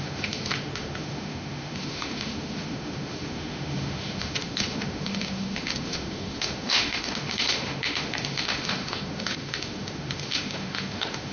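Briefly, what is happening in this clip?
Plastic candy wrappers crinkling and tearing as individually wrapped sweets are unwrapped by hand, in two spells of dense crackling.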